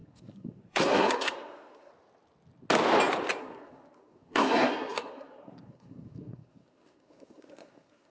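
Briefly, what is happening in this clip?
Pump-action shotgun fired in two strings of three.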